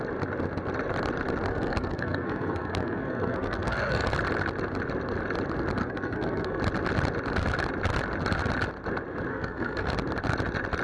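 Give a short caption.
Steady road and wind noise from a moving bicycle as picked up by a handlebar-mounted camera, with frequent small knocks and rattles as the bike runs over the road surface.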